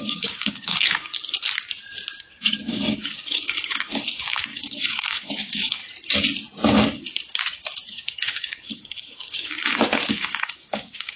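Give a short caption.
Thin flakes of soap crunching and crackling as hands squeeze them and rake through the pile.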